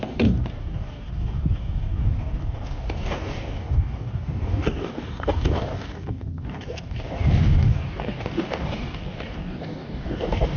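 A hooked redfish thrashing and splashing at the surface beside a small boat, over an irregular low rumble. A sharp knock comes about half a second in, and there is a louder surge of noise past the middle.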